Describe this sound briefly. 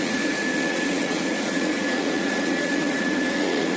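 Steel bar induction hardening and tempering line running: a steady machine noise with a high, constant whine and a lower hum.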